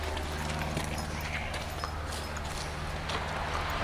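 Footsteps on a dry dirt path and grass: scattered soft, uneven knocks over a faint steady low hum.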